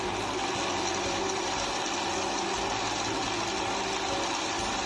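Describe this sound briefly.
Electric drink blender running steadily at one speed, blending an iced drink in its jug.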